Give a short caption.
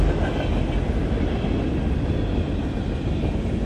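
Freight cars of a CSX manifest train rolling past close by: a steady, loud rumble of steel wheels on rail.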